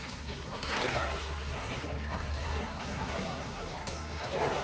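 Pool water sloshing and splashing around a person wading through it, with water running and dripping off a dog lifted out of the water.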